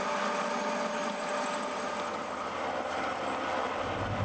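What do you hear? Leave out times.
Helicopters, among them a Robinson R44, running on the ground: a steady engine noise with a thin whine.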